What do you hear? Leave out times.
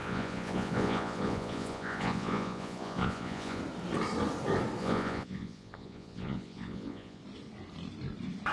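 A crowd of pigs penned together grunting and calling continuously, with knocks among them.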